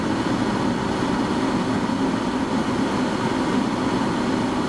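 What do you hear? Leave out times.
Steady engine hum heard from inside a car's cabin while it idles, with a faint steady whine running through it.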